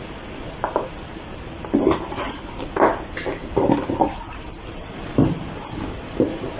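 Soft, scattered taps and rustles of hands handling thin rolled pastry dough on a floured wooden board, lifting out cut ovals and gathering up the scrap sheet.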